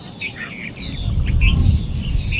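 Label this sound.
bird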